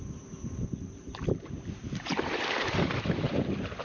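Wind buffeting the microphone, with water splashing that rises about two seconds in as a hooked redfish thrashes at the surface.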